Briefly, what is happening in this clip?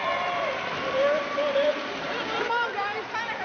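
Youth hockey players cheering.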